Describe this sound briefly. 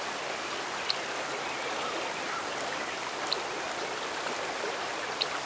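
Steady rush of a river running over rocks.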